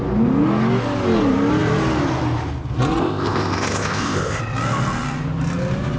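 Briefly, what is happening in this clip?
Dodge (Mopar) muscle car engines revved hard, pitch climbing and dropping several times, with tires spinning and squealing in a burnout that leaves tire smoke.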